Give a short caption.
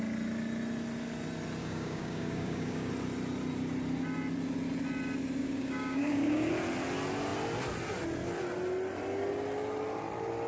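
Car engine heard from inside the cabin during a roll race.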